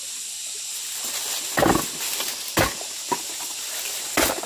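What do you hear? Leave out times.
A blade chopping through plant stems and woody undergrowth.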